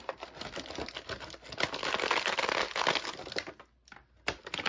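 Clear plastic packaging tray crinkling and crackling as it is handled and an action figure is pulled free of it, loudest about two to three and a half seconds in, then a few sharp clicks near the end.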